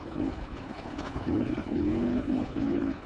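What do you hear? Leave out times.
Dirt bike engine revving in short bursts.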